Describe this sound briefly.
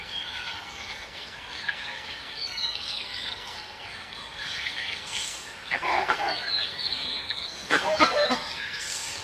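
Forest birdsong: many small birds chirping and calling throughout.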